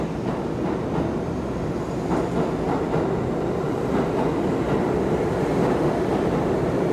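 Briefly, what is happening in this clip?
New York City Subway train of R62A cars pulling out past the platform, steel wheels clattering over the rail joints under a steady rumble. The rumble builds as the cars pass close.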